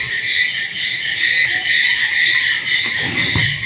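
Steady high-pitched insect chorus throughout, with a faint rustle and crease of paper being folded by hand about three seconds in.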